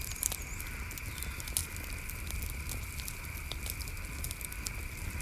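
Chicken and skewers sizzling faintly over glowing charcoal on a wire grill, with many small scattered pops and crackles. A low steady rumble runs underneath.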